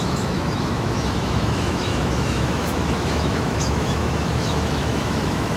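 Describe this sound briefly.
Steady outdoor street ambience: a low, even hum of distant traffic with faint, scattered bird chirps.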